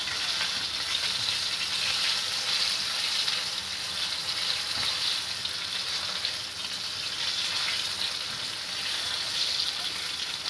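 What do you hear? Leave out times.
Breaded chicken pieces sizzling steadily as they fry in hot oil in a wok, turned now and then with wooden chopsticks.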